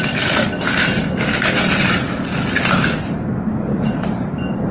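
A hand rummaging through folded paper slips and small pieces in a glass jar: papery rustling with a few sharp clicks. It dies down about three seconds in, with a faint click or two near the end.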